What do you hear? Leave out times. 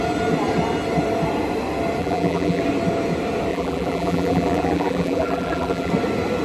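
Passenger coaches of an Indian Railways express train running past close by, a continuous rumble of wheels on rail.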